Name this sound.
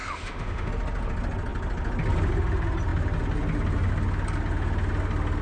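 tractor engine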